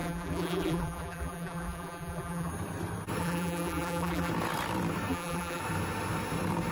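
Handheld electric mixer with a whisk attachment running steadily, whisking a creamy hair-toner mixture of violet pigment and developer in a ceramic bowl. The motor gets louder about halfway through.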